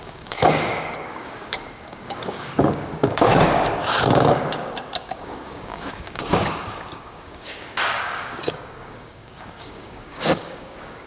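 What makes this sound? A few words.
TIG welder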